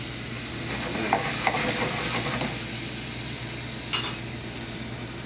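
Lime juice sizzling as it hits a hot skillet of butter and tomato pan sauce, the sizzle swelling about a second in and then settling to a steady simmer. A few light clicks come through, one near the end.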